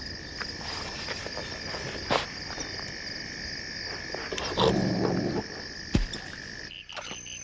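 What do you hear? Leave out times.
A night insect chorus of steady, high trilling, with two rough animal growls.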